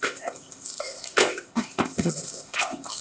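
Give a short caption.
A few faint, irregular clicks and knocks.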